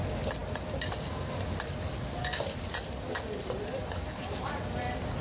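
An egg frying in hot oil in a steel wok, sizzling steadily, while a metal wok spatula scrapes and clacks against the pan many times.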